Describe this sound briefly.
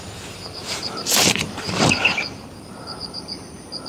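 Insects chirping in short, evenly pulsed high bursts, over which leaves and stems rustle and brush against the camera a few times.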